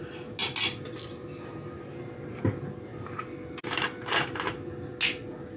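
A metal spoon clicking and clinking against a cut-glass bowl as sauce is spooned in: about half a dozen separate sharp taps spread over several seconds, the loudest pair about half a second in.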